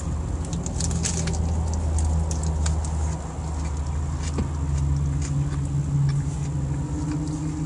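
A person chewing a large mouthful of bacon cheeseburger, with small wet mouth clicks and smacks throughout. A low hum runs underneath and grows more tonal in the second half.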